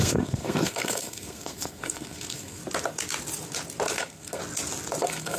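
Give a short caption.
Hands crumbling and loosening the dry potting soil and old roots of a succulent's root ball.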